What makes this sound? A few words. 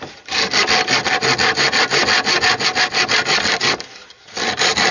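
hand saw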